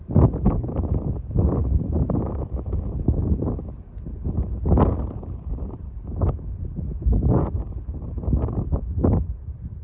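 Wind buffeting the microphone in irregular gusts, a low rumble that surges and drops every second or so.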